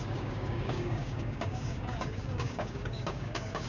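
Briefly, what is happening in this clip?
Two metal spatulas striking and scraping a stainless-steel cold plate as ice cream is chopped and spread for rolled ice cream.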